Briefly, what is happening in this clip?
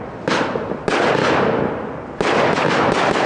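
Professional fireworks display firing without pause: dense, continuous crackling and popping of bursting stars.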